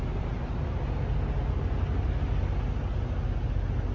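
Diesel semi-truck engine idling close by, a steady low rumble.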